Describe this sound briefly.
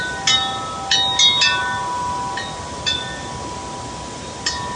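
Wind chime with long metal tubes being struck at irregular intervals, sometimes several tubes in quick succession.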